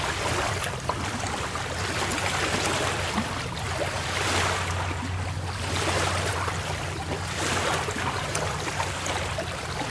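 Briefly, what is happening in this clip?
Sea waves washing in and breaking on the shore.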